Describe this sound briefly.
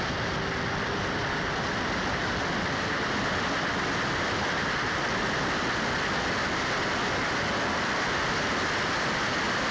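TA2 Camaro race car's V8 engine running hard at high revs on the straight.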